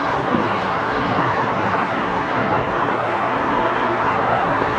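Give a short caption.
Airbus A320-family airliner's jet engines: a steady, even noise as it lands and rolls out on the runway.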